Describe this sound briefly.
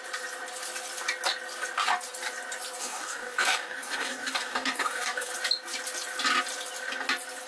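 Kitchen tap running water steadily into a sink while dishes are washed, with a dozen or so sharp clinks and knocks of crockery scattered through it.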